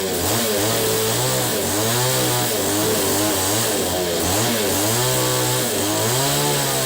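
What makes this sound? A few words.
chainsaw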